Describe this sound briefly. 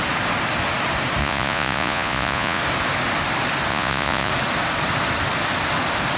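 Water rushing steadily over the Buckley Falls rock cascade on the Barwon River: an even, unbroken hiss of falling water.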